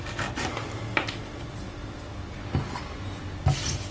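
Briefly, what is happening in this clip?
Scouring pad scrubbing melted plastic off a glass-ceramic hob in quick back-and-forth strokes.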